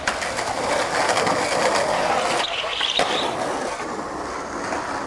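Skateboard wheels rolling over rough street pavement: a steady gritty rolling noise with a few small clicks and ticks from the board.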